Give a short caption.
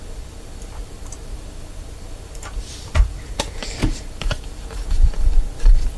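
Stack of baseball trading cards being flipped through and sorted by hand.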